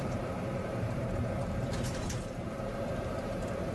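Steady engine and tyre noise inside a moving car's cabin, with a sharp knock a little over two seconds in.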